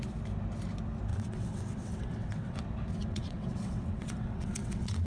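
Trading-card booster pack being handled and opened: light scattered clicks of cards and wrapper, then a loud crinkling tear of the foil pack near the end, over a steady low hum.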